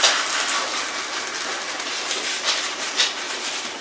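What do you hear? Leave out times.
Leftover stir fry sizzling in a hot Copper Chef nonstick frying pan, the sizzle fading away, with a few light clicks and scrapes as a utensil pushes the food out of the pan onto a plate.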